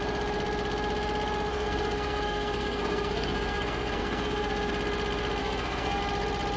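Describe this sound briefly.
Kubota tractor's diesel engine running steadily under load, pulling a small plough through stubble.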